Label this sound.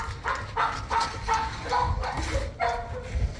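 dog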